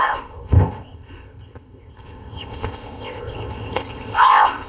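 A large tractor tire tipped over from upright lands flat on packed dirt with one heavy thud about a second in, just after a short yell. Near the end a second loud yell of effort comes as the tire is gripped to be flipped again.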